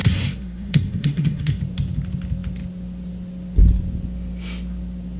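Computer keyboard typing: a quick run of keystrokes and clicks in the first two seconds, a dull thump near four seconds, then a few more taps, over a steady low electrical hum.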